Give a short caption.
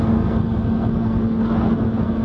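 Brushless electric motor and propeller of an FMS PA-18 1300 mm RC plane running at high throttle, heard close from the cowling as a loud, steady drone.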